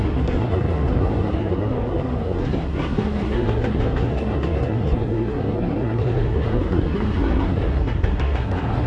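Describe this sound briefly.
Steady loud rumble of heavy diesel demolition machinery working on a concrete bridge, with a continuous rattling clatter over it.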